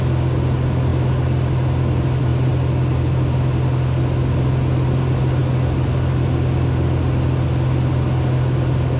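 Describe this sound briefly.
Cessna 182 Skylane's piston engine and propeller running at steady power in flight, a constant low drone that holds the same pitch and level throughout.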